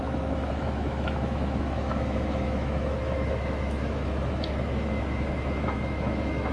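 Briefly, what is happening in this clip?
Komatsu D31EX crawler dozer's diesel engine running steadily under load while clearing brush.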